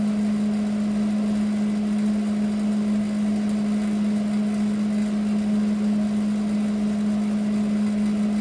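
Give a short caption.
Wire-feed (MIG) welder welding a thin sheet-steel patch into a rusted rocker panel.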